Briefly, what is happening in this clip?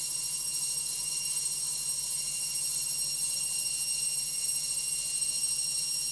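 Logik front-loading washing machine in its final spin, the drum turning at a steady speed: a steady high-pitched motor whine over a low hum.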